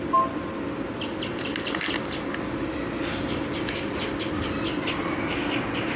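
Small birds chirping in quick, short, high notes over a steady background hum. A brief beep comes shortly after the start, and a sharp click a little over one and a half seconds in.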